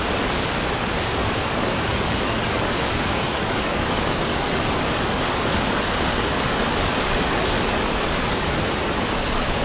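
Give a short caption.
Steady outdoor hiss of wind against the microphone.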